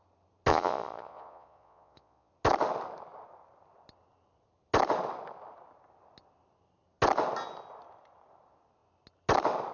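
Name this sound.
pistol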